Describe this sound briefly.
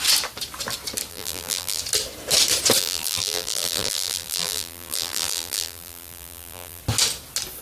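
A small dog's claws, with a rabbit's feet, clicking and scrabbling on a hardwood floor as the two play.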